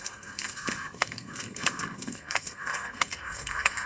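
Leaves and grass rustling and scraping against the camera holder, with irregular clicks and scuffs of footsteps as they push through a planted bed.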